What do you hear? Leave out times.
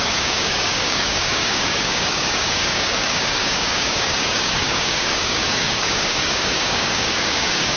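Loud, steady static hiss that covers every other sound, unchanging throughout.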